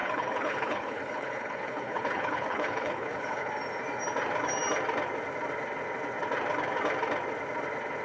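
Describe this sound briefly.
Model Class 37 diesel locomotive's DCC sound decoder (LokSound with the Legomanbiffo Wensleydale sound project) playing the English Electric engine through an EM2 speaker as the locomotive runs slowly.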